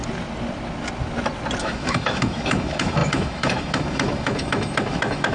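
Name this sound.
hammer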